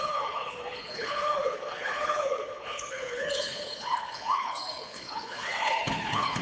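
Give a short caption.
Basketball being dribbled on a hardwood gym floor.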